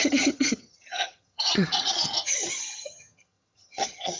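Toddler laughing: a run of quick giggles, then a longer breathy laugh about two seconds in, and a couple of short giggles near the end.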